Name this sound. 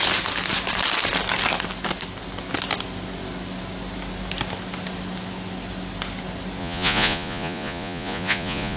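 plastic packaging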